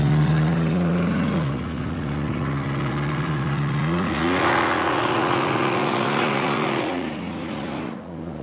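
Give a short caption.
Chevy Silverado V8 with long-tube headers and a catless Y-pipe accelerating from a stop.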